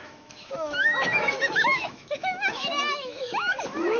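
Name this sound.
children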